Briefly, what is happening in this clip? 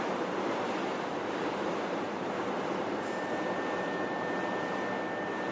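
Steady rush of noise inside a Sotetsu 11000 series train car standing at a station.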